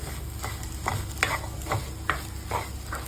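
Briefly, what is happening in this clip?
Rice being stir-fried with a wooden spatula in a honeycomb-textured stainless steel pan, the spatula scraping and tapping against the metal over a light sizzle.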